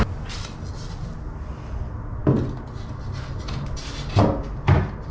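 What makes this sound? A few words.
cement board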